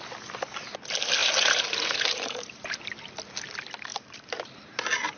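Water poured into an aluminium bowl of cut goat lung pieces, a steady rush lasting about a second and a half, then hands swishing and squeezing the pieces in the water to wash them, with wet splashes and a short louder splash near the end. At the start, hands squelch the wet lung pieces as turmeric is rubbed in.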